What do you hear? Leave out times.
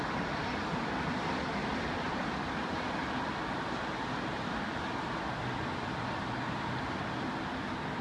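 Steady broad rumble of road traffic mixed with the engines of a jet airliner on final approach, easing slightly in level.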